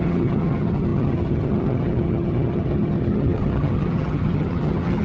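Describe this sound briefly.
Indoor rental go-kart's motor running flat out around the track, heard from the driver's seat, its pitch rising and falling as the kart speeds up on the straights and slows for corners.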